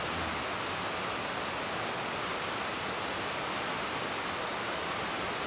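Steady rushing background noise at an even level with no breaks.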